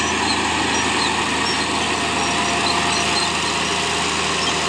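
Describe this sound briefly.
Komatsu D50A crawler bulldozer's diesel engine running steadily under load as it pushes a pile of sandy soil, getting louder as it comes closer.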